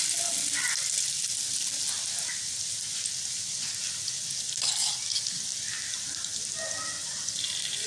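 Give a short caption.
Batter-coated bread slices sizzling as they shallow-fry in oil on a flat nonstick pan: a steady high hiss.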